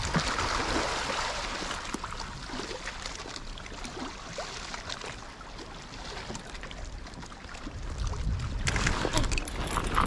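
Sea water lapping and sloshing around a fishing raft's floats, with wind rumble on the microphone. Near the end, a few sharp clicks and knocks.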